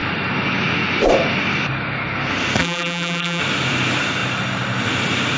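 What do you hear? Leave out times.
Steady running noise of crushing-plant machinery and conveyor belt.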